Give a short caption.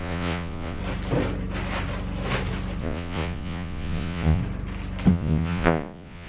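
Plastic bag crinkling and rustling as it is pulled off a steel mailbox.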